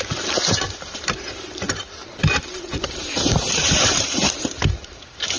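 Machete blade chopping into dry, hard soil and scraping loose earth and dry leaves aside: several sharp chops, the loudest two near the end, with rustling scrapes between.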